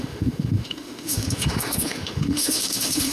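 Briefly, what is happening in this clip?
Hands and a tool working a rubber fuel hose off a diesel fuel filter housing.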